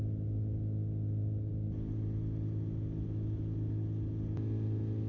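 Two-stroke Mariner outboard motor running steadily at cruising speed, its pitch holding constant as it drives a small boat along.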